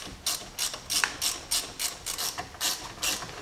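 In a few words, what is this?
ratchet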